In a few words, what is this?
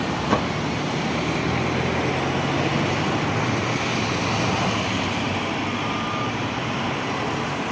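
bus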